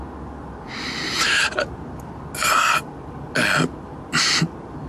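A man's voice making four or five short, breathy sounds with gaps between them, without clear words.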